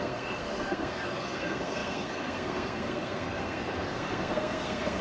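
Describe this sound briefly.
Cars of an intermodal freight train rolling past at steady speed: a continuous rumble and rattle of steel wheels on the rails, with a thin steady high tone running through it.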